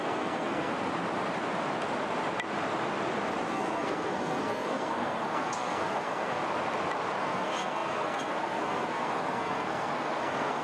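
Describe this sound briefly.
Steady, even rushing noise with a few faint clicks in it.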